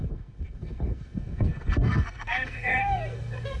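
Wind buffeting the phone's microphone with a low rumble, then a voice speaking from about halfway through.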